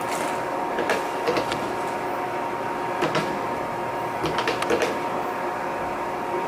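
Ultrasound machine humming steadily, with several sharp clicks scattered through as its controls are pressed to place measurement calipers on ovarian follicles.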